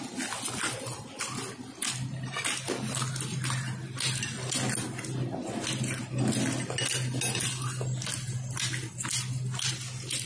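Metal spoon clinking and scraping on a ceramic plate, in irregular sharp clicks, as meat is pulled off a fried chicken drumstick and rice is scooped up. A faint low hum runs under most of it.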